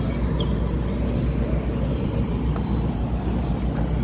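Steady low engine drone of a docked car ferry and the port around it, with a few faint clicks.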